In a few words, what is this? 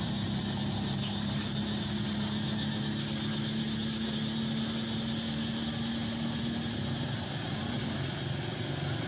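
engine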